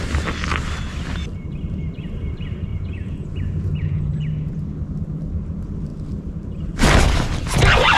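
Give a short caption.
Scattered knocks, clicks and rustling from handling gear and moving about on a fishing boat's carpeted deck.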